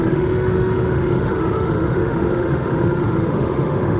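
Steady cockpit noise of a Piper Meridian's Pratt & Whitney PT6A turboprop: an even drone with one constant note running through it.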